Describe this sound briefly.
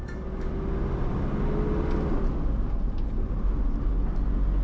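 Mercedes-Benz Sprinter 313 CDI's OM611 four-cylinder turbodiesel running on the road, heard from inside the cab with tyre and road noise.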